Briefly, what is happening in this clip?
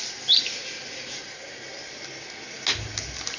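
Small birds chirping now and then, in short falling chirps, over scattered sharp clicks and taps.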